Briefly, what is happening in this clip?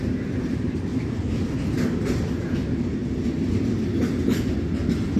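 Intermodal freight train of semi-trailers on pocket wagons rolling steadily past: a continuous rumble of wheels on rail with a steady hum, and a few sharp wheel clacks along the way.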